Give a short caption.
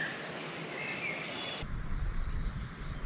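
Wild birds chirping and singing against a steady outdoor hiss, with the background changing abruptly a few times.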